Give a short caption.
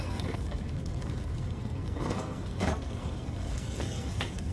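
Eggplant halves topped with minced pork sizzling on a wire grill over a charcoal clay stove, over a low steady rumble.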